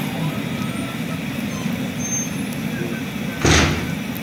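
Handheld butane blowtorch on a gas canister running with a steady low rush of flame while it lights firewood. One sudden louder noise about three and a half seconds in, fading quickly.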